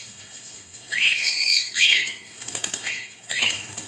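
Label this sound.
cockatiel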